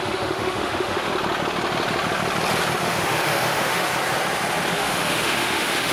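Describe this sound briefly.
Heritage mainline diesel locomotive approaching under power, its engine working hard and growing louder as it nears.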